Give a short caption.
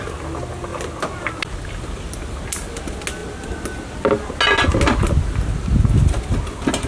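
Water trickling and splashing as leafy greens and cucumbers are washed by hand in a plastic colander, with scattered clinks and knocks of pots and lids.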